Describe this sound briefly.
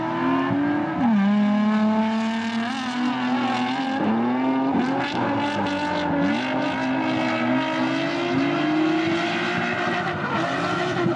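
Drift cars, a Nissan 350Z among them, sliding at full throttle. The engine note climbs and falls over and over as the throttle is worked, with tire squeal throughout.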